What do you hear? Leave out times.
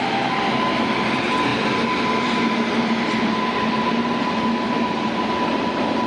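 A WAP-7 electric locomotive and its passenger coaches rolling past, with the rumble and clatter of wheels on the rails.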